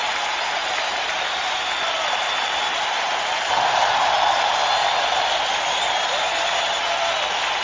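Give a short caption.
A crowd applauding steadily.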